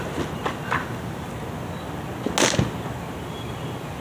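A rubber-backed bath mat being shaken out hard, its fabric flapping with a few soft snaps and then one sharp, loud crack about two and a half seconds in.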